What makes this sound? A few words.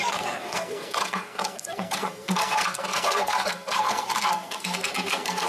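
chatter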